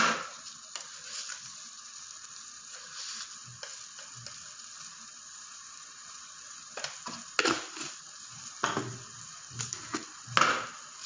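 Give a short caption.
Pumpkin and fish soup boiling hard in an aluminium pot on a gas stove: a steady hiss with frequent irregular pops and knocks.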